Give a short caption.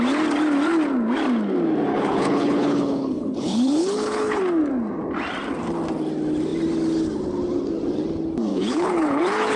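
Simulated V8 engine note from an RC truck's ESS-One sound-kit speaker, revving up and falling back over and over with the throttle. Over it come repeated bursts of tyres scrabbling and spraying frozen snow and grit.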